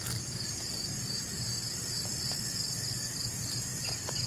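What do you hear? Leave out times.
Insects chirping in a steady, rapidly pulsing high-pitched chorus.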